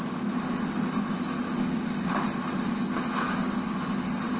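A steady low hum throughout, with a few faint clicks of small plastic Lego pieces being handled and pressed together, the clearest about two seconds in.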